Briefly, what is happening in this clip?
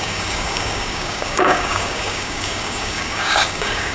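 Pot of chicken-feet soup bubbling at a steady rolling boil.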